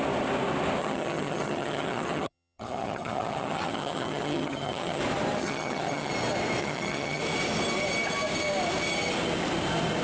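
Busy city street noise with rumbling traffic. About two seconds in, the sound cuts out briefly. It gives way to indoor market hubbub of voices over a steady machine hum with faint high whines.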